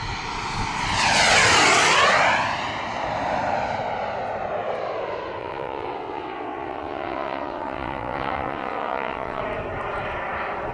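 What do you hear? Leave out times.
Radio-controlled scale model of the IAI Tzukit jet trainer flying past under jet power.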